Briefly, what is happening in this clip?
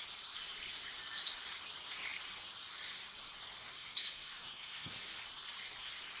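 Steady high insect drone.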